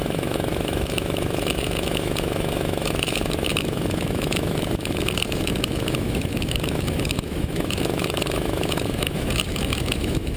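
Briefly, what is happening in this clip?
Go-kart engine running flat out around a wet track, its pitch repeatedly climbing and dropping as the throttle is opened and lifted through the corners, over a steady hiss of wind and water spray.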